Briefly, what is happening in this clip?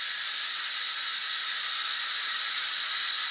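Pressurised gas, the CO2 of a rocket cold-flow test rig, rushing out in a loud, steady, high hiss with a whistling edge, while the rig's tank pressure bleeds down.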